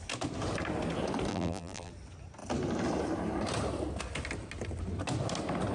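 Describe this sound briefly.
Skateboard riding a quarter-pipe ramp: the wheels keep up a rumble, and the trucks and deck hit the metal coping and ramp surface with sharp clacks several times.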